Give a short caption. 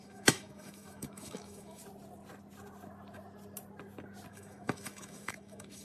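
Screwdriver working rusty screws loose on an old gas stove's steel base and small valve fitting: scattered metal clicks, scrapes and taps at irregular moments.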